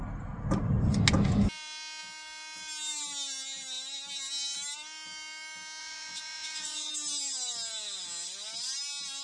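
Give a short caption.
Handheld rotary tool with a small cut-off disc whining at high speed while trimming plastic tabs. Its whine repeatedly sags and climbs back as the disc is pressed into the plastic and eased off.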